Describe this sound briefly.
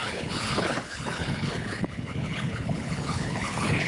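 Losi LMT radio-controlled monster trucks racing on dirt: their brushless electric motors whine, rising and falling in pitch as they accelerate and let off, over tyre and chassis noise.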